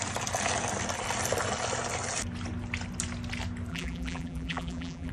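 Water poured from a jug into a dog bowl for about three seconds, then a dog lapping water from the bowl in a run of short wet strokes. A steady low hum runs underneath.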